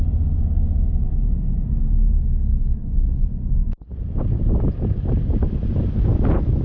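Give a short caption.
A ute being driven, heard from inside the cab: a steady low engine and road rumble.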